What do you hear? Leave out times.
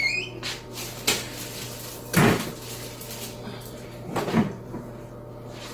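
Kitchen cupboard doors opening and closing.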